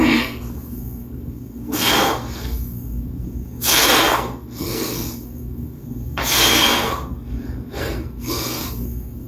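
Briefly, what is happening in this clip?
A man breathing hard through a set of heavy barbell back squats.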